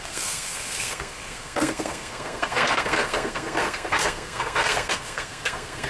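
Rolls of bookbinding cloth and paper being handled: a soft rustle, then a sharp knock about one and a half seconds in and a run of light taps and rustles.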